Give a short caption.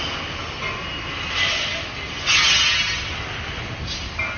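Construction-site background noise: a steady low rumble with irregular higher-pitched bursts of machinery noise.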